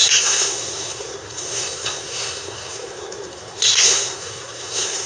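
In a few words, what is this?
clicker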